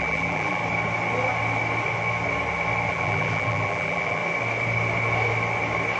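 Steady mechanical hum with a constant high whine over it, its low part swelling and easing every second or two.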